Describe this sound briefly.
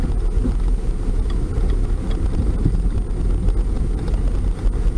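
Toyota Tacoma pickup driving across a muddy field, its engine and tyre noise a steady, loud rumble heard from inside the cab.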